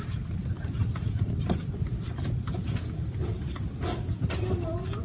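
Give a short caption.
Shop-floor ambience heard while walking with a handheld phone: a steady low rumble with scattered, irregular clicks and knocks, and faint voices in the background.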